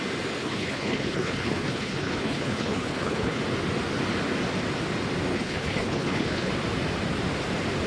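Jet engines of a Boeing 787-9 airliner on final approach to landing: a steady rushing noise with a faint high whine running through it.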